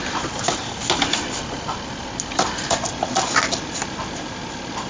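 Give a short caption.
Light, scattered taps and clicks of patterned cardstock being shifted and squared on a plastic Fiskars paper trimmer, with faint sliding of paper over the trimmer bed.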